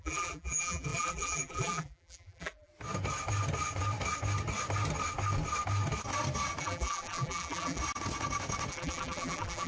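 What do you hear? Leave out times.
Homemade workshop machine driven by an old washing-machine motor, running and working material with a steady rough rasping.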